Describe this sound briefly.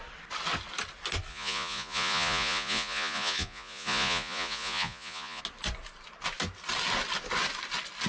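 Handling noise: rustling with many scattered sharp clicks and knocks as someone moves about, touching the plastic sheeting and wooden poles of a log hut's roof.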